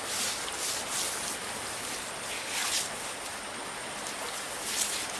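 Water running steadily, with several short splashes.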